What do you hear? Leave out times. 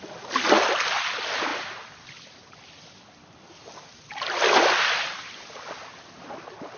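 Calm sea waves washing in.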